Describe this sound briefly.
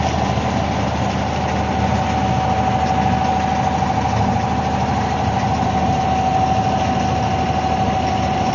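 Diesel engine of an abra, a wooden Dubai Creek water taxi, heard on board, running steadily under way, with a constant whine over it.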